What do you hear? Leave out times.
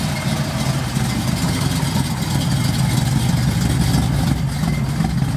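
A 1968 Ford Mustang GT 390's big-block V8 idling through its exhaust, a steady low note that grows louder as the car is approached from the side and rear.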